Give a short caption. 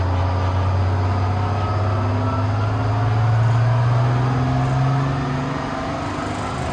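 1980 American LaFrance pumper fire truck's engine pulling through the gears, heard from inside the cab.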